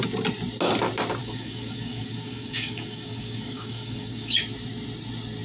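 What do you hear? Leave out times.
Handling noise: light clicks and taps against a mesh screen enclosure.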